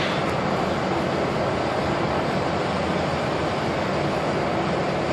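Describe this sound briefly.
Boeing 787-10's Rolls-Royce Trent 1000 TEN turbofans running at low power as the airliner taxis, a continuous jet rumble with a steady low hum.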